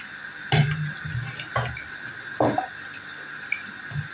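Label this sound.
simmering soup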